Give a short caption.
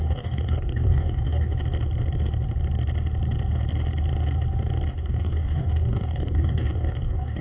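Race car engine of a Predator 400 class car running hard and steady at racing speed, a loud deep drone that does not let up.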